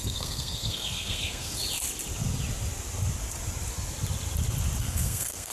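Outdoor nature ambience: a songbird gives a quick run of short high chirps about half a second in and a falling trill around two seconds. Underneath is a steady high insect hum and an uneven low rumble.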